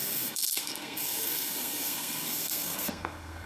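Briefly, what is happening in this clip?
Miter saw running and crosscutting small zebrawood blocks.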